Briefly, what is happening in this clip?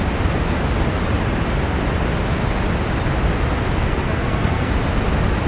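Steady, even hiss of a trail camera's recording.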